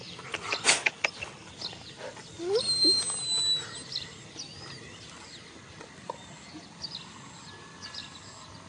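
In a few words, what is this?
rooster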